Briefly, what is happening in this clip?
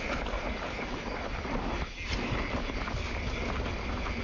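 Steady rushing noise of a mountain bike being ridden: wind buffeting the microphone over the rumble of the bike rolling along the trail.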